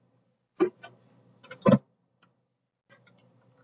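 Two short knocks a little over a second apart, the second a heavier thump, with a few faint clicks, from containers being handled at a kitchen counter. The sound cuts out to dead silence around them.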